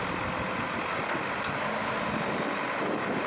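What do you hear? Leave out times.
ACE DigMaster AX-124 backhoe loader's diesel engine working under load while the backhoe bucket digs and scrapes through rocky soil, with scattered clatter of dirt and stones.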